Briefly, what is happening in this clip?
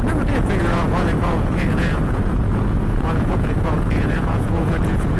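Steady, loud wind rush on the microphone and road noise from a Can-Am Spyder F3 three-wheeled motorcycle cruising at highway speed, with its engine running steadily underneath.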